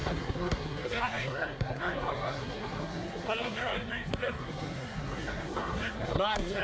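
Several footballers' voices calling and chattering across an open pitch, not one clear speaker, with a few sharp thuds of footballs being kicked during a warm-up.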